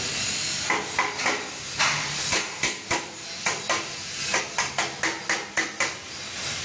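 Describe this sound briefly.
Claw hammer striking a sheet-metal cable tray, dozens of sharp metallic blows in quick irregular runs.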